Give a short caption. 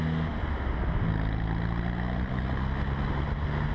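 Straight-piped, side-exit exhaust of a 2003 VW Jetta TDI's 1.9 L four-cylinder turbodiesel, driving.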